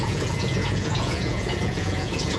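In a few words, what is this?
gas burner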